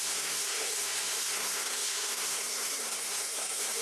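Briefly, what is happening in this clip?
Wire-feed (MIG) welding arc sizzling steadily as seams on a steel-plate smoker firebox are welded.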